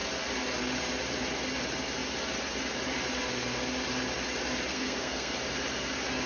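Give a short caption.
Taurus 3 diamond ring saw running with a steady hum while its blade cuts through a thick piece of fused dichroic glass held against it.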